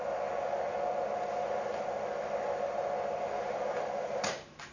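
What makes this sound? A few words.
blackboard motor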